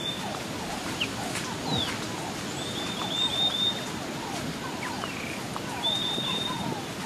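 A steady chorus of animal calls: many short downward-sliding calls overlapping, with a high rapid trill heard three times, at the start, in the middle and near the end.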